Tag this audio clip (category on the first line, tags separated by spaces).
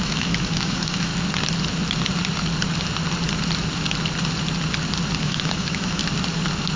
Soundscapes > Nature
weather-data nature sound-installation data-to-sound phenological-recording artistic-intervention raspberry-pi soundscape Dendrophone field-recording modified-soundscape alice-holt-forest natural-soundscape